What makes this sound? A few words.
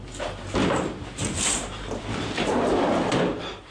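knocking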